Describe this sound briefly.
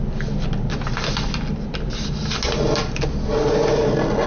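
A sheet of origami paper being folded and creased by hand: irregular crinkles, small taps and brief rubs as fingers press and slide along the fold to flatten it.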